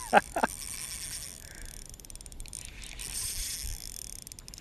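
Spinning reel being cranked to wind in a lure, its gears whirring with scattered light clicks.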